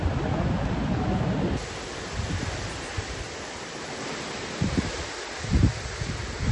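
Steady rush of falling water from a waterfall, after a cut about two seconds in from the gentler sound of a clear creek, with a few low bumps of wind on the microphone.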